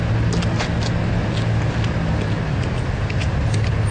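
A motor vehicle's engine running steadily with a low hum, with scattered light clicks over it.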